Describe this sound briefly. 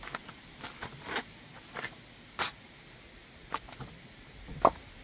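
Silver wedge-sandal soles grinding on crushed cucumber and gritty pavement.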